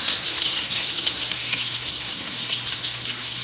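Sliced red onions sizzling and crackling as they fry in hot ghee and oil in a stainless steel pot, over a steady low hum. The sound cuts off abruptly near the end, leaving faint room tone.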